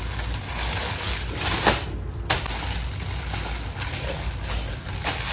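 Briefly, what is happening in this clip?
Clear plastic wrapping crinkling and rustling on and off as it is handled and pulled off a rubber chicken-head mask.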